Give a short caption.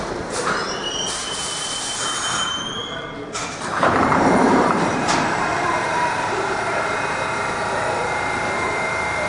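R68 subway train running into the station.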